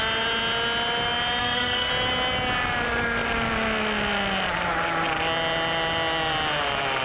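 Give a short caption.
IAME X30 125cc two-stroke kart engine heard onboard at racing speed.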